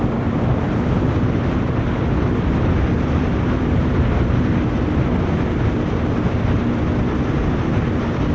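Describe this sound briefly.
Outboard motor on an aluminium boat running steadily at speed, with water rushing past the hull.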